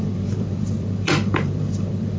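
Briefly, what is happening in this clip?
A thick stack of flipbook paper handled in the hands: about five short, sharp taps and clicks of the pages, the first the loudest, over a faint steady hum.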